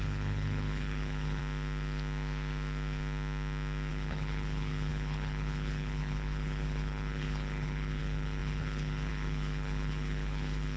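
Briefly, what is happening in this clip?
Steady electrical mains hum, with a few faint, short rustles late on.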